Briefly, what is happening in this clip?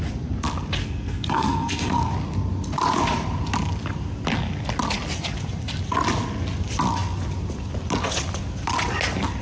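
A handball rally.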